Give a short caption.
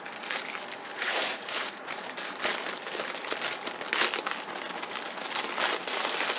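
Plastic packaging crinkling and rustling as a squishy toy is unwrapped.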